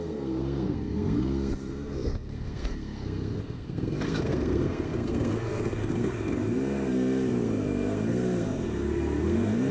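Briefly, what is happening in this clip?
KTM 300 XC two-stroke dirt bike engine under the rider, revving up and dropping back again and again as the throttle is worked.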